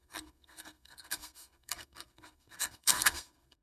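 Fountain pen nib scratching across paper, writing a cursive signature: a faint run of short, uneven strokes, the longest and loudest about three seconds in, stopping shortly before the end.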